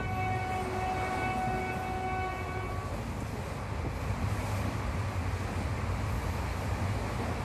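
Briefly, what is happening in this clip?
Steady running noise of a moving Indian express train, heard from a passenger coach as it rolls along the track.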